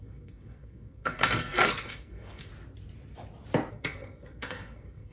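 Art supplies being handled on a tabletop: paintbrushes and paint markers clatter as they are picked up and set down, a bunched rattle of knocks about one and a half seconds in, then a couple of single knocks.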